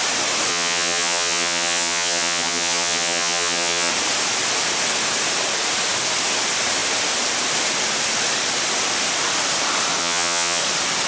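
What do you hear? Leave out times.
Steady, even rush of falling water, like heavy rain or a cascade, unchanging throughout.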